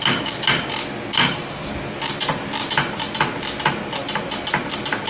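Shimano hydraulic brake lever being squeezed and released over and over, each pull giving a sharp creaking click. The clicks pause briefly about a second in, then resume quicker and softer. The creak is from a dry lever pivot that, according to the owner, just needs oil.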